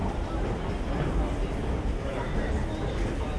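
Indistinct voices of people nearby over a steady low rumble while riding a station escalator.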